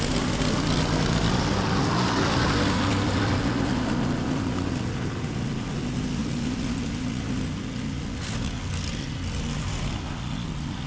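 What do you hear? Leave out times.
Honda petrol walk-behind lawn mower running steadily while cutting long grass.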